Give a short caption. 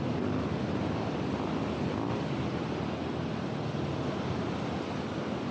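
Ocean surf washing up over a flat sand beach, a steady rushing noise.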